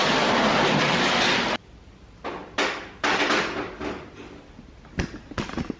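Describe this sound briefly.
Bench grinder running with a steady whine while a steel part is ground against the wheel.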